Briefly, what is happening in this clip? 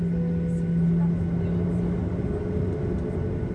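Boeing 737-800's CFM56 turbofan engines running at taxi power, heard from inside the cabin as a steady low hum.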